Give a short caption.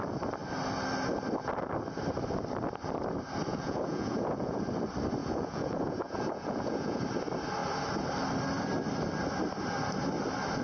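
Diesel engine of a Link-Belt RTC-80100 rough-terrain crane running steadily, with wind noise on the microphone.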